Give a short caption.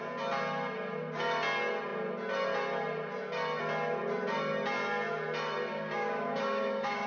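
Five swinging bronze church bells of the Utrecht Dom tower (Agnes minor, Kruisklok, Benignus, Adrianus and Jezus Maria Johannes) ringing together, heard up close in the bell chamber. Their strikes overlap in an unbroken, irregular stream over a steady deep hum.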